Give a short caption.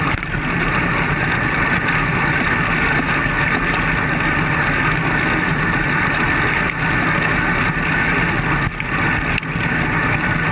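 Steady rush of wind and road rumble picked up by a handlebar-mounted action camera on a moving road bike over rough pavement, with a few brief knocks from bumps in the road.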